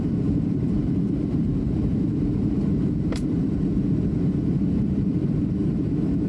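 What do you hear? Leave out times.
Cabin noise inside a Boeing 737-700 on approach: a steady low rumble of its CFM56-7B jet engines and airflow, heard from a window seat beside the wing.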